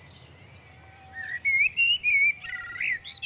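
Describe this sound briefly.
Birds chirping and singing, with rapid trills and whistled glides.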